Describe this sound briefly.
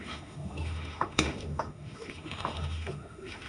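Wet ground dal paste and chopped colocasia leaves being mixed by hand in a steel bowl.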